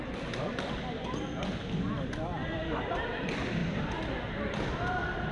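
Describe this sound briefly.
Badminton rackets striking shuttlecocks in many sharp, irregular smacks from several courts at once, over a steady hubbub of players' voices in a large gym hall.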